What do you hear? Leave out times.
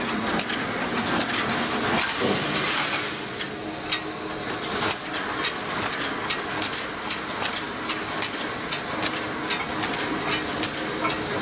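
Automatic wire mesh welding machine running: a steady mechanical hum with repeated sharp clacks and knocks as the welding head cycles and welds the cross wires into fence mesh.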